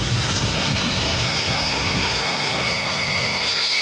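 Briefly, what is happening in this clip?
Loud steady rush like a jet or turbine engine, with two high whines that slowly fall in pitch.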